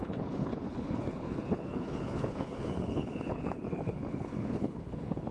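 Fishing boat's engine running steadily under heavy wind buffeting on the microphone. A faint high whine rises and then falls in pitch over a few seconds in the middle.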